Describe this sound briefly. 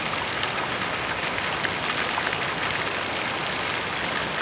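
Pond fountain spraying, its water falling back onto the pond surface in a steady splashing patter.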